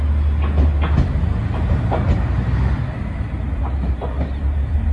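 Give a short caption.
Kishu Railway KR205 diesel railcar pulling away.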